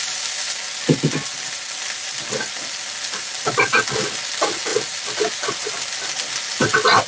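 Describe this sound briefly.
Chicken stir-fry sizzling faintly in a frying pan, with scattered clatters and knocks of cookware being handled.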